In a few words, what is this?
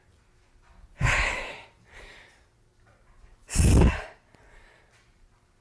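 breathing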